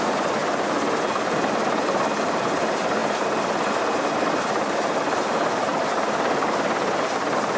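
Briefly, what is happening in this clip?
Coast guard search-and-rescue helicopter hovering close overhead: steady, loud rotor and turbine noise.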